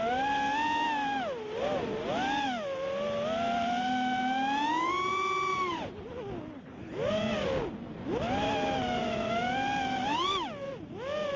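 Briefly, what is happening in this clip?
Quadcopter's electric motors whining, the pitch swooping up and down continually and dropping sharply several times.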